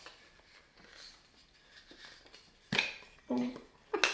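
Plastic packaging of a Funko Soda collectible can being handled and opened: a sharp click about three seconds in and another louder click near the end.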